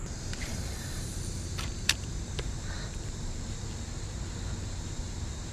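A few short sharp clicks of a spinning rod and reel being handled and cast, the loudest about one and a half seconds in. Beneath them run a steady low rumble and a constant high insect drone.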